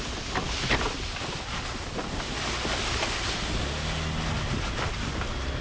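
Wind buffeting the microphone of a moving scooter, a dense steady rush, with the scooter engine's low hum coming through more clearly from about four seconds in.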